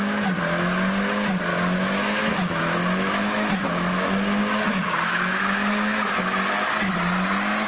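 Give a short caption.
Rear-wheel-drive Volvo estate doing a burnout. Its rear tyres spin and squeal on the tarmac without a break.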